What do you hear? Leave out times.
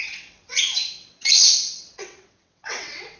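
Baby monkey giving shrill, high-pitched cries in short bursts, two or three at a time with pauses between, ending in a quick run of short squeaks.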